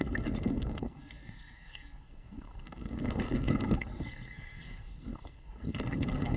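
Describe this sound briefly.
A diver breathing through underwater breathing gear.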